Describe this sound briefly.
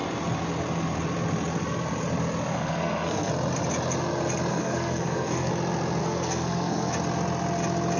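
John Deere 5405 tractor's 63 hp three-cylinder diesel engine running steadily as it pulls a laser land-leveler bucket across a field.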